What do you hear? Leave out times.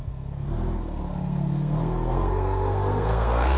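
Polaris RZR side-by-side's engine revving as it drives through snow.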